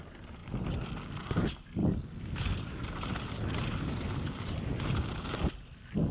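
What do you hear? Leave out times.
Mountain bike ridden fast down a dirt jump trail, heard from a camera on the bike or rider: a steady rumble of tyres on dirt and the bike's rattle, broken by many sharp thumps from landings and bumps.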